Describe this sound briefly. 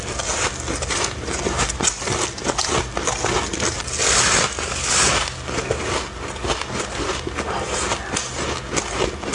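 Close-miked biting and chewing of soft, fluffy frost ice: dense, irregular crunching and crackling that comes in clusters with each bite. A steady low hum runs underneath.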